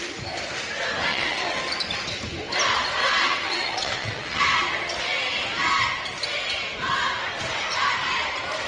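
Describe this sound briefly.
A basketball being dribbled on a hardwood gym floor, irregular knocks amid the ongoing noise of a crowd and shouting voices, echoing in a large gymnasium.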